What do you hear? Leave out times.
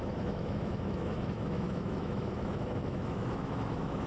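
Robinson R22 helicopter running, heard from inside the cockpit.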